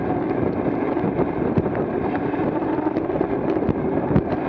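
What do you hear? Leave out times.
Wind rushing over a camera microphone on a recumbent bicycle moving at over 20 mph: a steady rushing noise with frequent sharp pops of wind buffeting.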